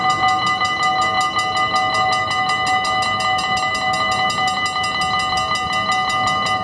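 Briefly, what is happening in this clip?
Dutch level-crossing warning bells start ringing suddenly as the red lights come on, a fast, even run of bright metallic strokes, while the barriers lower.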